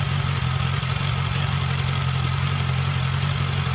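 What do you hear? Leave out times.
Honda CBR650F inline-four motorcycle engine idling steadily through an aftermarket slip-on exhaust, with no revving.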